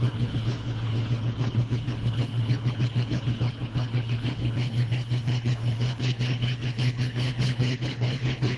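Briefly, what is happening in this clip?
Red International Harvester farm tractor's engine running hard under the load of a weight-transfer sled, the exhaust pouring black smoke.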